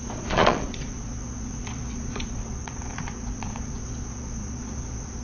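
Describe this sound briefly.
Tool-handling noise on a workbench.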